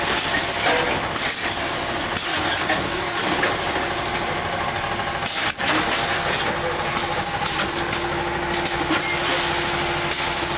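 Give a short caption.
Automatic form-fill-seal weighing and packing machine running: a loud, steady mechanical noise with a high hiss and scattered sharp clicks and knocks from its pneumatic sealing mechanism.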